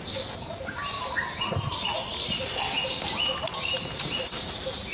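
High, short animal chirps and squeaks in quick succession, some held briefly and some gliding, over a faint steady pulse about four times a second, with two sharp clicks in the second half.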